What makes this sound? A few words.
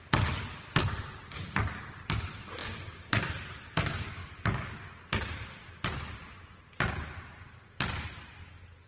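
basketball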